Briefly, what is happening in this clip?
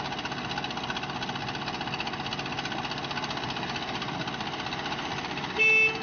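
JCB backhoe loader's diesel engine running steadily under work as the backhoe arm swings.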